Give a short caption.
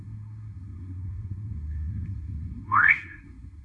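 African grey parrot whistling: a short whistle rising in pitch.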